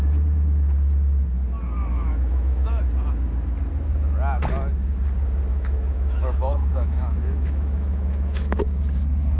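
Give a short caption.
Pickup truck engine running, with people talking over it.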